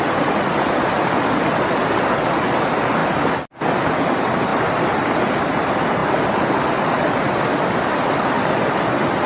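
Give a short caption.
Shallow rocky stream running steadily over stones and small cascades, a continuous rushing and splashing of water.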